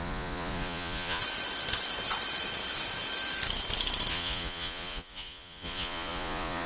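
A few isolated light ticks, then about a second of rapid ratchet-like clicking from a hand-worked workshop mechanism.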